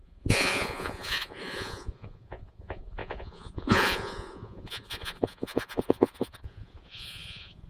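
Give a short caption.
Ratchet wrench working a bolt on the exhaust mounting under the car: scraping of tool and metal.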